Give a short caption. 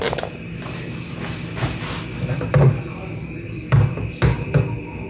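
Kitchen clatter of things being handled.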